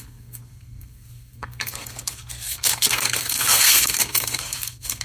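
Clear plastic packaging crinkling and tearing as it is cut open with scissors. It starts about two seconds in, after a near-quiet opening, with a sharp click close to the three-second mark.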